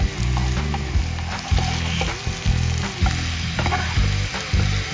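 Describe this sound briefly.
Banana halves sizzling as they fry in bubbling butter in a nonstick frying pan, with scattered ticks and scrapes of a spatula turning them.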